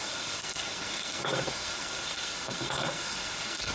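A metal fork clinking and scraping against a ceramic plate in about three short strokes, spread over a couple of seconds, while it cuts into the soft cheese helva.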